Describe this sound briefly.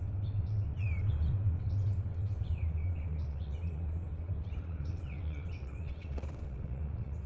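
Small wild birds chirping and calling on and off in short, scattered notes over a steady low rumble.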